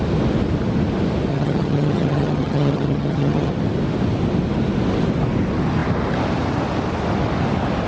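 Waterfall and whitewater rapids rushing steadily and loudly, with wind buffeting the microphone.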